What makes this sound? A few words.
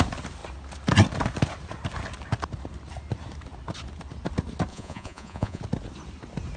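horse hooves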